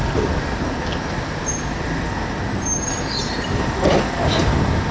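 Steady rumble of city street traffic, with a couple of brief high-pitched squeaks.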